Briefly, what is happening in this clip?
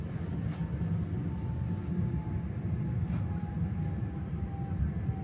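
Inside an electric passenger train.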